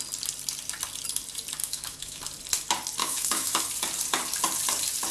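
Cashew nuts sizzling as they fry in ghee in a nonstick pan. From about two and a half seconds in, a spatula stirs them, scraping the pan in quick repeated strokes.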